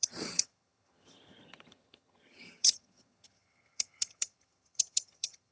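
Handling noise from a wooden toy crane engine: a brief rustle, soft scraping, then sharp little clicks, a single one and then a quick run of six near the end, as fingers work its crane arm and parts.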